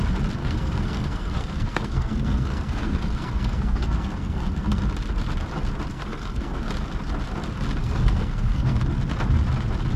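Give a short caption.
Heavy rain pattering on a car's windshield and body, heard from inside the car.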